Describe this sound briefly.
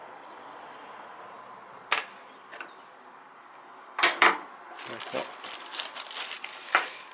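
Small wooden-handled turning chisels clinking and clattering against each other and the workbench as they are handled. This comes after a faint steady hiss.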